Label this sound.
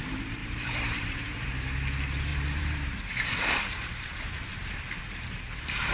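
wind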